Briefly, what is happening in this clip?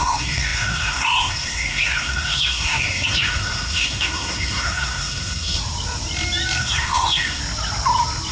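Birds calling in the trees.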